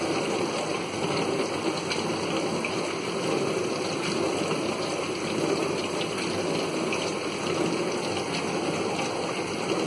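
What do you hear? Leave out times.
Siemens dishwasher running its wash cycle: a steady rush of water spraying inside the tub. It is running normally past the point where it used to stop with the E14 error, its flow-rate sensor newly replaced.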